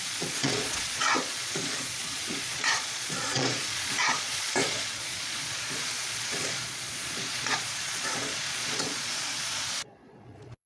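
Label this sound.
frying food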